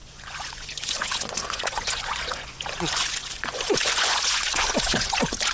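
Water splashing and sloshing in shallow field water, irregular and busier in the second half.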